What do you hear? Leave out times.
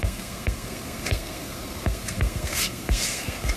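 Stylus tip clicking on an iPad's glass screen during handwriting.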